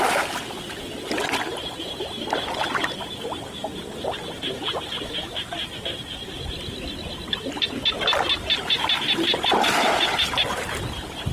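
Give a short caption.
Water splashing as a person wades in a shallow muddy pond and works a woven bamboo fish trap by hand, with a few louder splashes. Behind it, a rapid pulsing animal call comes in long trains.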